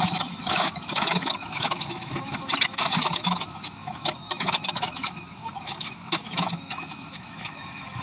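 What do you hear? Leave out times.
JCB 3DX backhoe loader's diesel engine running as its backhoe bucket digs in a trench, with frequent irregular clanks and scrapes of the bucket against soil and stones.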